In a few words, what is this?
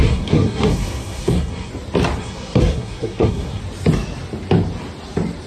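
footsteps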